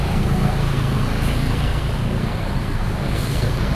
walking in the Street, Traffic noise, Various shops